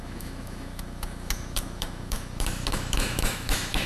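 A metal mallet striking the handle of a Knee FiberTak anchor inserter, tapping a double-loaded knotless suture anchor into bone. It is a run of sharp knocks that begin faint about a second in, then grow louder and come faster, about four a second near the end.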